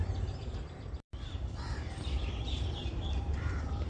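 Birds calling in the open, over a steady low rumble; the sound drops out for an instant a little over a second in.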